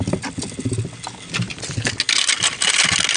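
Handling noise of a sheet-metal switch bracket and its screws rattling and scraping against a bandsaw's housing as they are fitted and tightened by hand. The clicking grows denser and louder in the second half.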